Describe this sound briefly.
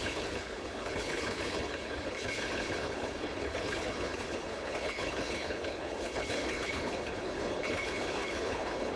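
Freight train of tank cars rolling past, the steel wheels clicking in a steady rhythm over the rail joints above a continuous rumble.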